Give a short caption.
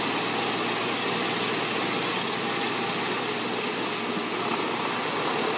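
Industrial drum wood chipper running steadily under load, its engine and toothed feed rollers and cutting drum chewing through logs; a continuous, even mechanical noise.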